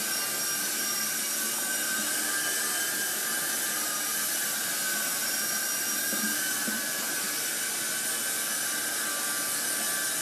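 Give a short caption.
Kingco electric RC helicopter flying and hovering, its motor and rotor making a steady high whine.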